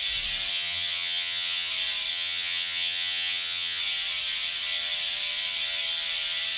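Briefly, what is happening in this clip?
DT Swiss 370 three-pawl freehub clicking in a fast, steady buzz as the rear wheel spins freely on a stand. The pitch of the buzz falls slowly as the wheel coasts down.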